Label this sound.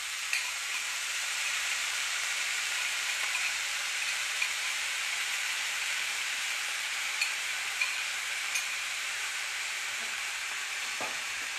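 frying pan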